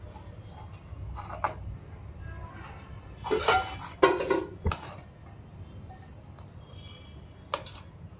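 Steel spoon scraping and clinking against a strainer and bowl as pomegranate pulp is pressed through to squeeze out the juice. Scattered scrapes and clinks, busiest about halfway through, with another couple near the end.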